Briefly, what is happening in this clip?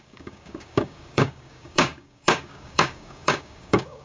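Plastic-faced mallet striking the handle of a flat blade wedged against an ignition module's aluminum heat sink.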